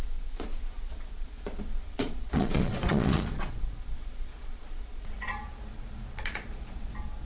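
A cardboard box is lifted off a glass carboy and set down on a shelf: scattered clicks, then a loud burst of cardboard scraping and bumping about three seconds in. A few faint short squeaks and clicks follow near the end.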